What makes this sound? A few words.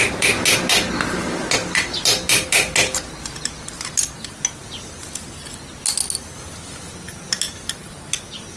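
hammer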